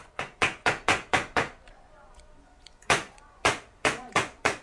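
Rapid hard knocks, about four a second, in two runs with a pause of about a second and a half between them: crab shells being pounded at the table to crack them open.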